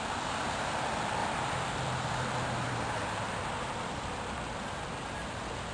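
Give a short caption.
Steady outdoor rush of a wide river and wind.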